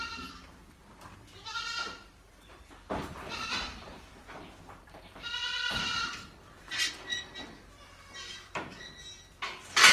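Goats bleating: several high bleats a second or two apart, with a loud sharp noise about nine and a half seconds in.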